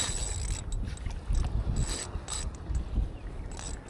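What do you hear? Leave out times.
Spinning fishing reel working, a mechanical whirring with irregular clicking.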